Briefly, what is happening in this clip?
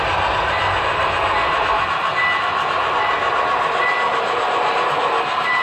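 HO scale model freight train of tank cars rolling past on the layout track, a steady running clatter of wheels on rail.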